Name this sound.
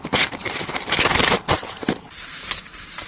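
rustling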